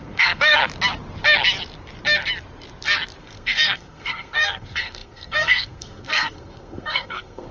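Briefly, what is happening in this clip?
A flock of taiga bean geese honking in flight.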